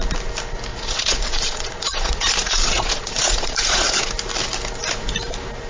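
Foil wrapper of a Panini Donruss Racing trading-card pack being torn open and crinkled by hand, a run of faint, irregular crackles that thin out near the end.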